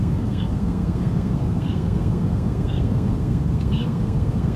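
Short, faint bird chirps about once a second over a steady low outdoor rumble. At the very end comes a single sharp thump: a soccer ball being kicked.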